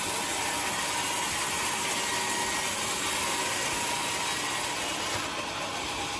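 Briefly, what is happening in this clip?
Homemade vertical band sawmill running steadily, its blade sawing lengthwise through a teak log.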